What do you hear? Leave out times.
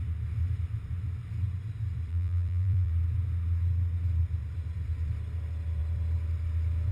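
Car driving at road speed, heard through a camera mounted on the outside of the body: a loud, steady low rumble of wind on the microphone and road noise, with a faint engine hum.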